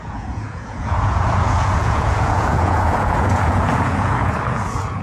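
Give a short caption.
A motor vehicle passing by.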